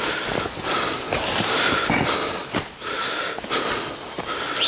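Hiker breathing hard in repeated heavy breaths while climbing a steep mountain trail, with a few sharp clicks, the strongest about two seconds in. A bird chirps briefly near the end.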